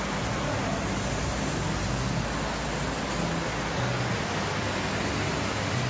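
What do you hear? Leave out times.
Car wash bay ambience: a steady rushing hiss with a low hum underneath.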